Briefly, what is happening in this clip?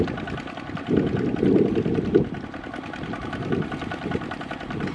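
Kubota ZT155 walking tractor's single-cylinder diesel engine running under load as its cage wheels churn through paddy mud, with irregular lower surges through the first two-thirds.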